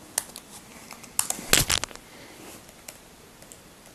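Computer keyboard keys and clicks, with a loud double knock a little under two seconds in that fades away slowly.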